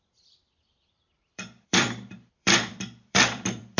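A hammer tapping a small punch held against a brass cartridge-case lighter clamped in a vise. The sharp, ringing taps start about one and a half seconds in and come in pairs, a hard hit followed by a lighter one, roughly three times.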